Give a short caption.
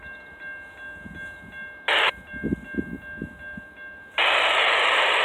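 Railroad crossing signal bells ringing in a steady rhythm, with irregular low rumbling and buffeting underneath.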